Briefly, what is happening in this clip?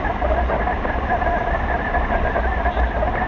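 Wind rushing over a wing-mounted camera's microphone as a hang glider flies: a loud, steady buffeting rumble with a steady whistling tone on top.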